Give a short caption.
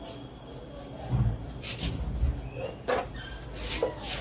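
Whiteboard being wiped clean.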